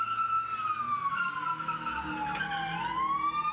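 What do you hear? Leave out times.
Police car sirens, at least two at once, wailing with overlapping rising and falling tones as patrol cars pass, over the rumble of their engines.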